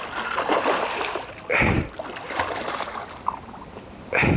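A hooked yellowtail thrashing at the surface beside the boat: water sloshing, with two sharp splashes, one about two seconds in and one near the end.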